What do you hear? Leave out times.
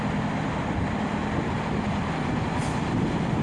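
Large airport crash-rescue fire truck's diesel engine running steadily as the truck drives slowly out of its station bay.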